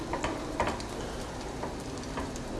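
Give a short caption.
Oil sizzling in a pan as a paratha roll fries, with hot oil spooned over it by a spatula; light irregular ticks and pops over a steady hiss.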